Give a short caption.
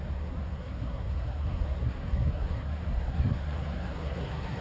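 A steady low vehicle hum outdoors, with scattered low thumps of wind or handling on the microphone.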